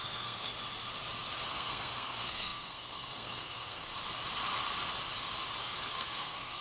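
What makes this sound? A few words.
dental drill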